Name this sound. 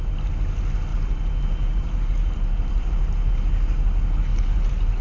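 container ship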